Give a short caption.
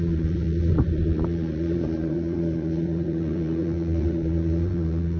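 Motorboat engine running steadily at speed, an even drone with no change in pitch, over the rushing noise of water past the hull.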